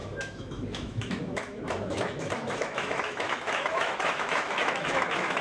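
Audience applause: scattered individual claps that build within about two seconds into dense, steady clapping.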